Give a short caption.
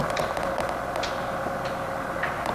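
Scattered, irregularly spaced sharp clicks and taps over a steady faint hiss.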